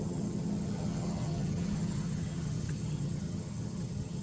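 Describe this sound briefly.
Forest ambience: a steady chorus of insects.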